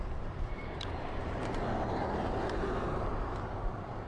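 Wind and road rumble on the microphone of a moving e-bike, with a car passing about halfway through, rising and then fading. A few sharp clicks are heard along the way.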